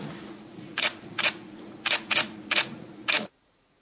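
Camera shutters clicking during a posed group photo: six short, sharp clicks over about two and a half seconds, some in quick pairs, over a faint steady hum. The sound cuts off suddenly shortly before the end.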